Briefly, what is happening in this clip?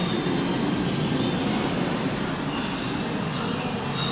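Steady background noise of a large indoor exhibition hall, an even hum without breaks.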